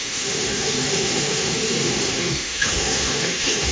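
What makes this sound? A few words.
water tap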